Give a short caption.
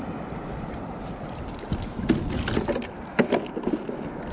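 Sea water sloshing and splashing around a float tube as the fins kick.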